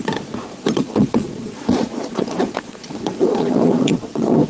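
Handling noises in an inflatable boat: a string of sharp knocks and clicks with rustling, as a lure retriever on its cord is worked down a fishing line to free a lure snagged on a submerged snag.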